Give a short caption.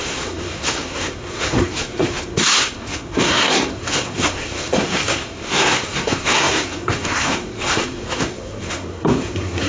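Extruded polystyrene foam insulation boards being handled and laid on a floor: irregular knocks and taps as boards are set down and butted together.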